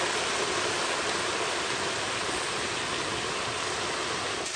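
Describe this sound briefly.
Fish, chillies and shallots sizzling and boiling in a wok over a wood fire.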